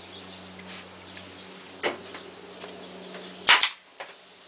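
Staple gun firing a few times into the trailer's wooden framing: scattered sharp clicks, the loudest a sharp double snap about three and a half seconds in. A low steady hum runs underneath and drops out partway through.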